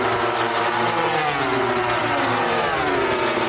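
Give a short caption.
MotoGP racing motorcycle engine revving hard and changing pitch with the gear changes.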